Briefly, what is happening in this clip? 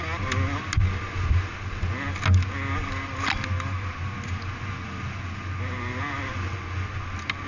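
Dirt bike engine revving up and down as it is ridden hard and shifted, heard from onboard the bike.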